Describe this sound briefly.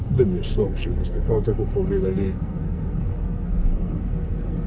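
Steady low rumble of a car driving through city streets, heard from inside the cabin.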